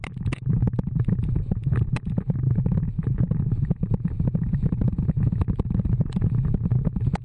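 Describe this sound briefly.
Muffled rush of wind and spraying water against an action camera's waterproof housing on a bumper tube towed at speed over the sea, thick with knocks and splashes.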